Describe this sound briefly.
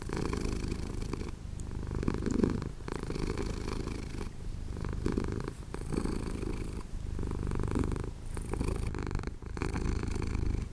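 Domestic cat purring close to the microphone while having its chin scratched.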